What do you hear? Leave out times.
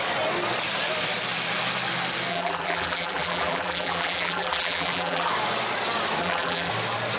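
Engines of several demolition derby cars running around the arena, their low note rising and falling, over a steady noise of crowd chatter.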